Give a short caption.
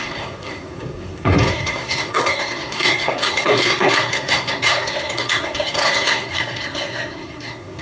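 Milk poured from a carton into a glass of iced coffee.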